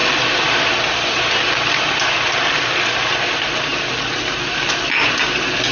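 A spatula scrapes and taps against a saucepan as rice is stirred, over a steady sizzle of frying. About five seconds in comes a sharp clack as the spatula is set down on a spoon rest.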